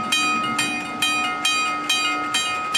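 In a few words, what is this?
crossing bell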